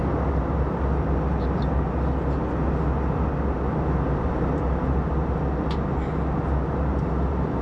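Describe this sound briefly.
Steady cabin roar of an Airbus A320-232 in descent, heard from a window seat over the wing: its IAE V2500 turbofan engines running and the airflow past the fuselage.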